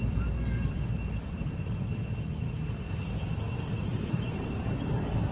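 Steady outdoor background rumble, heavy in the low end, with faint constant high-pitched tones running over it.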